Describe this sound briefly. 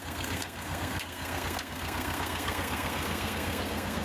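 An engine idling steadily close by: a low, even drone with a fast, regular pulse.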